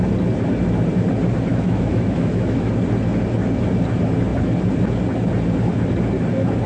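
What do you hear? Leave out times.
Steady low mechanical hum under a constant hiss.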